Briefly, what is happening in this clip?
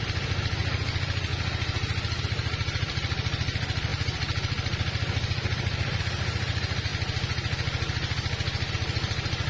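Band sawmill running as teak logs are fed through it.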